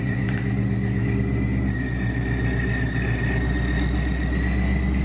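2022 Ford Mustang GT's supercharged Coyote 5.0 V8 idling on its first start after an ESS G3x supercharger install. A steady high whine, most likely from the blower's straight-cut gears, rides over the engine's low rumble, and the idle settles about one and a half seconds in.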